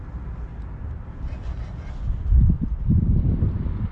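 Wind buffeting the microphone in a low, uneven rumble, with stronger gusts about halfway through.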